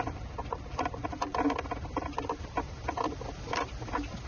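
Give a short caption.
Small clicks and taps of e-bike wiring connectors being handled, with a bird's short pitched calls coming in runs several times.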